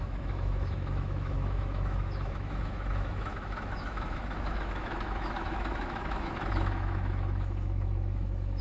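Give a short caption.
Diesel engines of a JCB 3DX backhoe loader and a Massey Ferguson tractor running steadily while the backhoe digs and loads soil into the tractor trolley.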